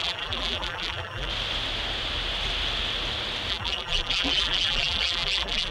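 Steady rush of creek water running over rapids. About three and a half seconds in, a bird starts calling a quick run of repeated high notes, about six a second.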